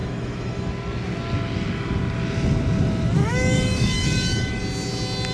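Brushless electric motor and pusher propeller of a ZOHD Orbit 900mm foam flying wing buzzing overhead; about three seconds in its pitch rises quickly as the motor speeds up, then holds steady. Wind rumbles on the microphone throughout.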